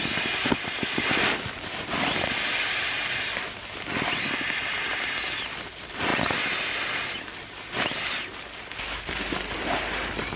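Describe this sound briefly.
Air sleeping pad being inflated with a pump sack.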